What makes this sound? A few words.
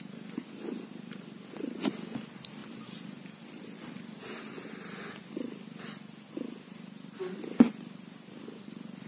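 cat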